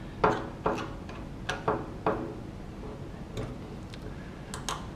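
Small metallic clicks and taps, about eight at irregular intervals, as an Allen key turns the adjustable screws of a Franke tap brace against its metal frame under a stainless steel sink.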